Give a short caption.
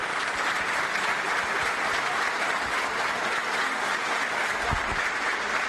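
Steady applause from an audience.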